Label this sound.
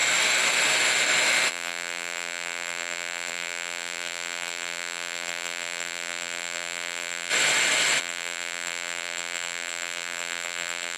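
valve seat cutter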